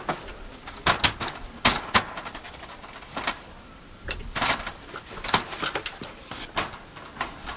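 Steel J trim being worked into place by hand under ribbed steel wall panels: irregular light clicks, taps and scrapes of thin sheet metal.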